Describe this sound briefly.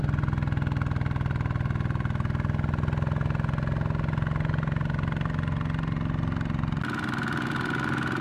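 Single-cylinder diesel engine of a two-wheel walking tractor running steadily while it pulls a loaded trailer through deep mud.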